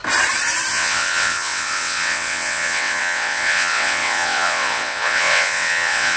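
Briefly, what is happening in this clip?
DeWalt cordless circular saw running and cutting 2x4 lumber.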